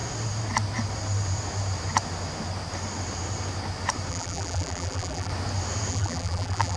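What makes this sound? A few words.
insects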